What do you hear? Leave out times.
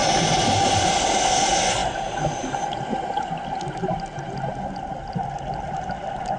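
Scuba diver breathing through a regulator underwater.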